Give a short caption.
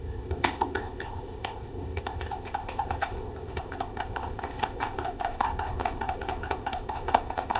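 Eggs being beaten with a fork in a clear measuring cup.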